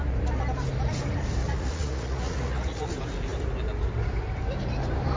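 Outdoor city ambience: a steady low rumble with faint voices in the background.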